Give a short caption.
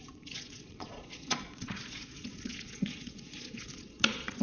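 Wet squishing and small clicks of soy sauce-marinated raw crab (ganjang gejang) being pulled apart and mixed into rice with gloved hands and a spoon.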